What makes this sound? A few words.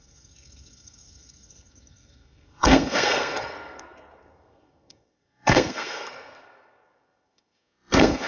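pistol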